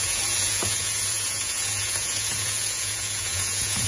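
Zucchini slices sizzling on the preheated ribbed plates of a Tefal OptiGrill+ contact grill as they are laid down by hand: a steady hiss, with one faint tap just under a second in.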